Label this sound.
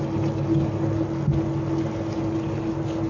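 spatula stirring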